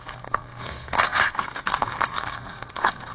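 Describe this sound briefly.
Clear plastic wrap being torn and crinkled off a football trading card pack by hand: irregular crackling that comes in several bunches.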